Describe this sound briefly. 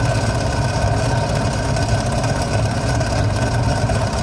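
1995 Bard 3-ton wall-mounted heat pump running in cooling mode.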